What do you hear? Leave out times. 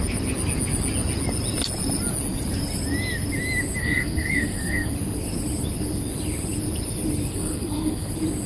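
Open-air ambience.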